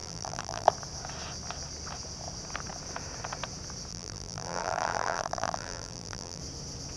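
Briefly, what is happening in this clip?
Insects chirring in a steady, even high-pitched drone.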